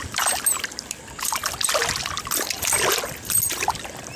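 Water splashing and dripping in short, irregular bursts beside a kayak as a small hooked bass is brought alongside.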